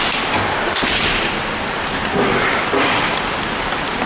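Footsteps and rustling handling noise from a handheld camera carried at walking pace through a concrete parking garage. It is a few dull thumps and scuffs, the loudest about a second in.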